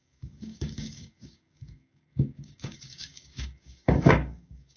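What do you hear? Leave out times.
Burnt copper winding being pulled and torn out of a refrigerator fan motor, in irregular scraping, tearing rasps with sharp knocks in between.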